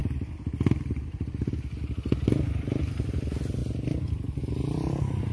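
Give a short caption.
High-compression Suzuki Raider R150 underbone motorcycle's single-cylinder four-stroke engine running at low revs while ridden slowly.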